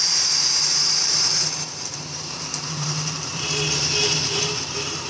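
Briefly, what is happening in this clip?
Egg-paratha batter hits a hot oiled nonstick pan and sizzles.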